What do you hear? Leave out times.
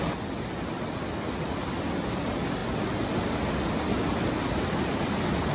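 A steady, even rushing noise that grows slowly louder.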